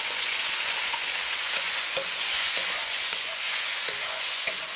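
Shrimp, squid, scallops and imitation crab sizzling loudly in hot oil in a wok with frying garlic, ginger and shallots, the sizzle bursting up as the seafood goes in. A wooden spatula stirring gives a few sharp clicks against the pan.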